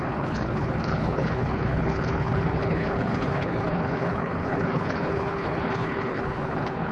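Car engine and tyre noise heard from inside the cabin while driving at moderate speed, a steady low hum with no change in pitch.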